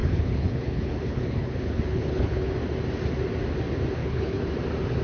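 Freight locomotives standing at idle, the R40 diesel-electric locomotive's engine running steadily as a low rumble with a faint steady hum above it.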